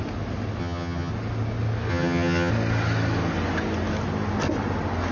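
Steady low hum of a running engine, a little louder about two to three seconds in, with one sharp knock near the end.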